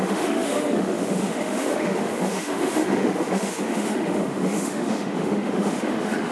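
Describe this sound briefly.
Electric commuter train (ex-JR 205 series EMU) running past close by on a curve: a steady rumble with wheels clacking over rail joints and brief high wheel squeals.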